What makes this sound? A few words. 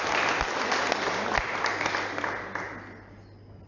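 applause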